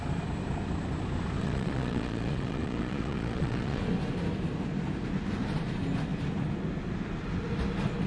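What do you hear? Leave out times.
Freight trains passing close on the track: steady rumble and clatter of wagon wheels over the rails.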